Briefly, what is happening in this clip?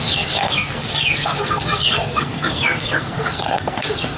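Chickens in a yard: many short, high chirps sliding downward in pitch, repeated throughout.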